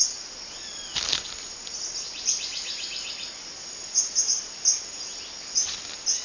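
Forest insects droning steadily at a high pitch, with short, irregular chirps coming and going over it. A brief rustle about half a second in.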